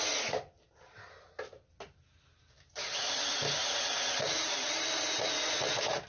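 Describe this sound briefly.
Cordless drill driving deck screws into the wooden legs of a hive stand. It starts with a few short bursts.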